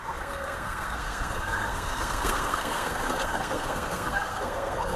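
Steady rushing noise with a deep rumble, typical of wind on the microphone while riding a Sur-Ron electric dirt bike, with a faint steady whine coming in near the end.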